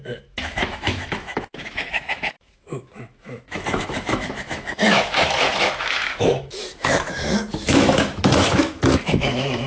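Dry dog kibble being raked and scooped by hand in a plastic bucket: a few scattered knocks and rattles at first, then, from about halfway, a dense continuous rattling rustle of pellets.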